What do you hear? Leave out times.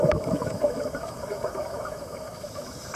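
Underwater sound of a scuba diver breathing through a regulator.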